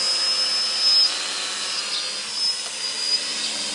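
Witespy VC-450 quadcopter's electric motors and propellers buzzing steadily as it flies low, with a high steady whine that stops about a second in.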